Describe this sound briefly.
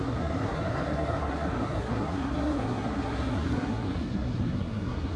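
KTM RC 390's single-cylinder engine ridden hard, its pitch climbing and falling repeatedly with the throttle and gears, over a heavy rush of wind on the bike-mounted microphone.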